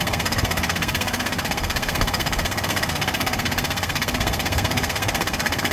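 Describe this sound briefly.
Steady machine noise with a rapid, even pulsing, from a running waste motor oil distillation setup.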